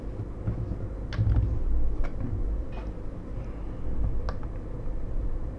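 About half a dozen sharp clicks at a computer, spaced irregularly, over low rumbling thuds and a faint steady hum.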